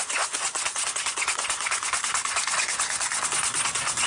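Toothbrush scrubbing toothpaste over a scratched phone screen in quick back-and-forth strokes, a fast, even, scratchy brushing rhythm.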